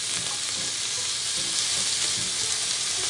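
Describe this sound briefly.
Raw lamb rib chops sizzling on a hot tabletop grill plate.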